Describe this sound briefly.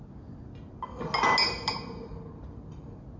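Kitchenware being handled: a bread knife set down on a wooden chopping board and a glass cake stand picked up. There are a few light ticks.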